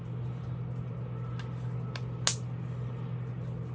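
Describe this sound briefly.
Scattered sharp clicks and knocks of hand-worked metal and plastic parts on a wooden workbench: first a screwdriver against a cordless angle grinder's head, later small plastic containers and a metal nut being set down and handled.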